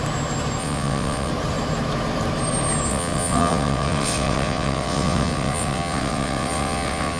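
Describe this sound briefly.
Large motorhome's engine running at low revs as the rig slowly backs up, a steady low hum.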